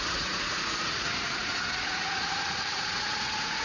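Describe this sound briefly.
Onboard sound of a racing kart's single-cylinder four-stroke Honda GX270 engine running hard, under a steady rush of wind and track noise.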